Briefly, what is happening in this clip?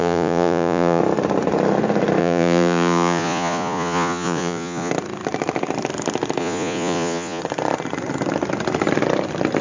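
Two mini bikes' small engines revving hard as they launch off the drag-strip start line. The sound is loudest at the launch.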